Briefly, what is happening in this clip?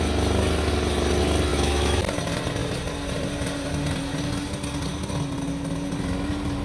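Backpack brush cutter's small petrol engine running at high speed.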